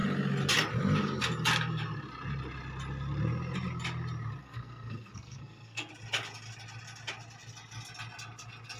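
Six-wheel cargo truck's diesel engine working under load as the truck pulls through wet, muddy field ruts. The engine eases off about four and a half seconds in to a quieter, steady drone, with scattered short clicks.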